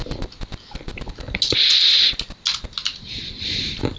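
Typing on a computer keyboard: a quick, uneven run of key clicks. A short hiss about two seconds in is louder than the keys.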